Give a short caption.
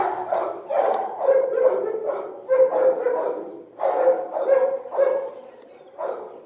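A dog barking over and over in quick runs.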